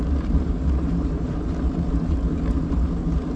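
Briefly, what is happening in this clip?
A vehicle driving: steady low rumble of engine and road noise.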